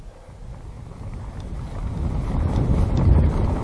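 Mountain bike rolling down a dirt trail: tyres on packed dirt and dry leaves, with small clicks and rattles from the bike, and wind on the microphone. The rumble grows steadily louder over the second half as the bike picks up speed.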